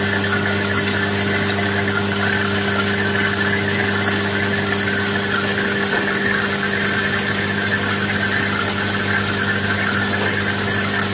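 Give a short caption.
Aquarium pump humming steadily, with a constant trickle of water.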